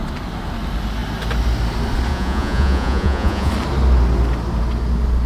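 A car passing on the street, its road noise swelling through the middle and fading, over a steady low rumble.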